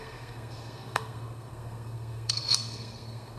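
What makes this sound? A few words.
metal fittings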